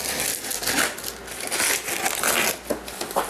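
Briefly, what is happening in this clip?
Cardboard shipping box being cut open with a utility knife and its flaps pulled back.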